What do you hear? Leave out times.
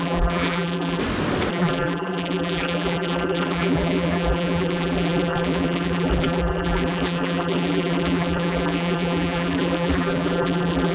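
Whitewater rushing steadily around a sweep boat running a river rapid, with wind buffeting the microphone and a few light knocks.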